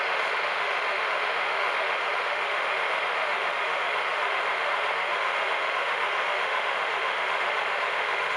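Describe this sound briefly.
Radio-controlled Liebherr crawler dozer model running steadily as it drives up onto a lowboy trailer, an engine-like drone.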